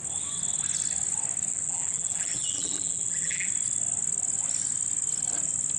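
Insects droning steadily on one high pitch, with a few short bird chirps about two and a half and three and a half seconds in.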